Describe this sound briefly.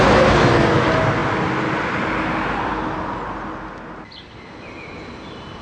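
ICE high-speed electric train passing at speed.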